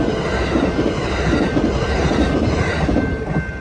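Double-deck passenger cars of the Amtrak Coast Starlight rolling past at speed: steady wheel-on-rail rumble with irregular clattering knocks. It drops away about three and a half seconds in as the last car passes and the train recedes.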